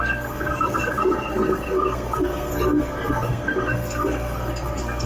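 Steady mechanical hum of running chiller plant equipment, with irregular short metallic clinks over it from hand tools on the parts of a dismantled pump, busiest in the middle of the stretch.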